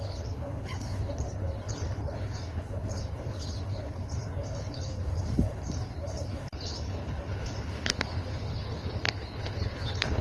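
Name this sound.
bird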